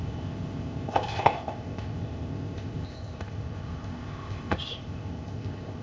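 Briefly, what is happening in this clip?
A few sharp knocks and clicks of onion and knife handling on a plastic cutting board.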